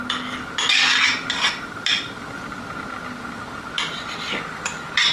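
A metal spoon scraping and clinking against a bowl as sour cream is spooned into the dough mixture: several short scrapes and sharp clinks with pauses between them.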